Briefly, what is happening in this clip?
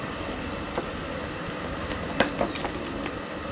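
Knife cutting through the crackling skin of a deep-fried pork leg, giving scattered sharp cracks and clicks over a steady rushing background noise.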